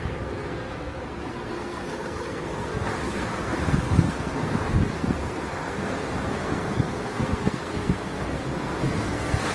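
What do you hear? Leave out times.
Waves washing and wind on the microphone over the steady hum of a passing shrimp trawler's engine.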